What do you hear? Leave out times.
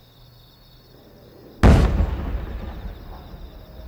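Aerial fireworks shells bursting in the sky.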